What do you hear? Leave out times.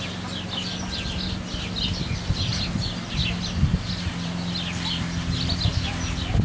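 Domestic hens clucking over dense, continuous chirping of small birds, with a low steady hum underneath.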